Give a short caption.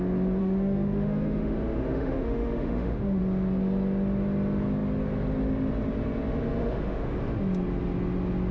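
VW Golf 7.5 GTI TCR's turbocharged four-cylinder engine under hard driving, heard from inside the car over tyre and road noise.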